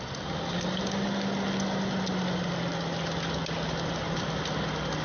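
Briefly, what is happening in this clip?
Logs burning on a logging truck's trailer, crackling and popping steadily over a low engine hum.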